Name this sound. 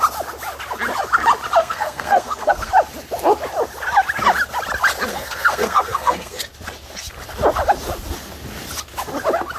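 puppy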